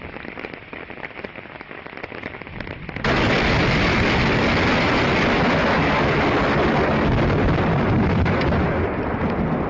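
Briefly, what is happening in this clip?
Thunderstorm with close thunder over steady rain.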